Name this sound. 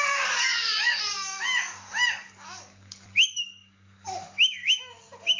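parakeet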